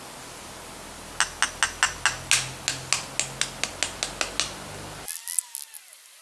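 About fifteen sharp taps at four to five a second: a free-range chicken egg being knocked against a glass bowl to crack its shell. A few faint crackles follow as the shell is pulled open.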